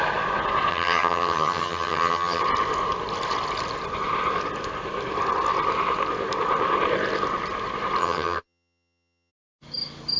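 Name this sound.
helicopter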